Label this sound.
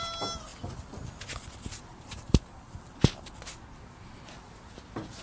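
cat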